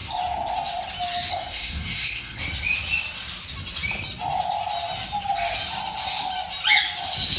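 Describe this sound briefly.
A flock of zebra finches calling in quick, high, nasal chirps.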